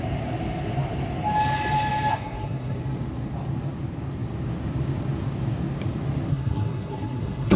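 MTR R-Train electric multiple unit coming to a stop at a platform: a steady low rumble from the running gear, with a brief high squeal about one and a half seconds in. Near the end a sharp knock is followed by two alternating beeping tones, the door chime starting.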